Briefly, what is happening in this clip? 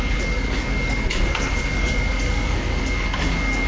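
Steady workshop machine hum with a constant high-pitched whine, with a few light clicks and knocks as metal tooling is handled.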